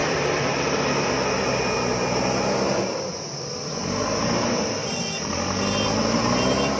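JCB backhoe loader's diesel engine running under load. The level dips briefly about halfway through, then the engine pitch rises as it revs up while the machine moves with a loaded front bucket.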